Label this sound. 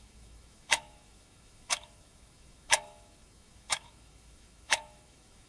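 clock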